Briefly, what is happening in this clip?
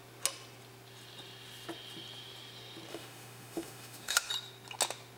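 Metal clicks and clinks of a C-clamp valve spring compressor being worked on an aluminium motorcycle cylinder head while a valve spring, retainer and keepers are fitted.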